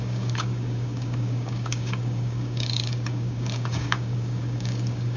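Correction tape being run across planner paper in two short, scratchy strokes, with a few light clicks of the plastic dispenser in between, over a steady low hum.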